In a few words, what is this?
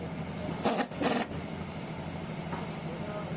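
impact wrench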